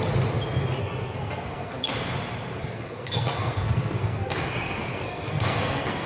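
Badminton rally: rackets striking the shuttlecock in sharp cracks, five hits about a second apart, over low hall noise.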